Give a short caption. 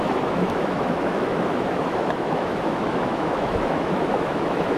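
Shallow rocky mountain brook rushing over stones: a steady, loud wash of flowing water.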